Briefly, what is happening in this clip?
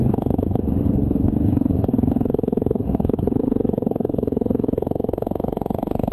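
Honda CRF230L dual-sport motorcycle's air-cooled single-cylinder four-stroke engine running under way, heard close from on the bike.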